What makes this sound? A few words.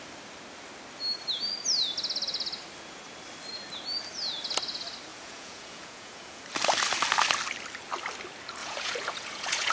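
dog splashing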